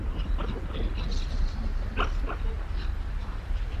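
A Shih Tzu's short nasal and vocal sounds, a quick run of them with a brief pitched one just past the middle, over a steady deep rumble.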